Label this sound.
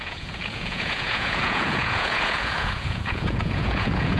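skis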